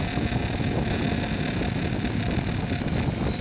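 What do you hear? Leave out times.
Sport motorcycle running at road speed through a series of curves, with wind on the microphone.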